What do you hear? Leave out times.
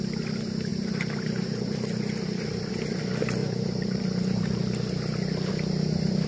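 Motorboat engine running steadily on the lake.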